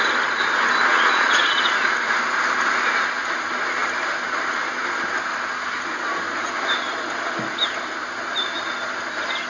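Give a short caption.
Outdoor ambience with a steady hiss.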